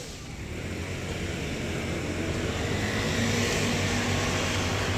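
Engine noise swelling over about three seconds and then holding steady, with a low hum underneath.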